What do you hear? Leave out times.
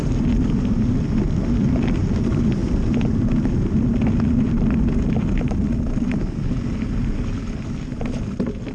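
Mountain bike riding fast along a dirt forest trail: steady tyre rumble and wind buffeting the microphone, with small rattles and knocks from the bike over the ground.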